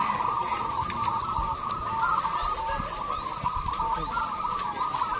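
Many caged zebra doves (perkutut) cooing at once, their overlapping coos forming a continuous chorus.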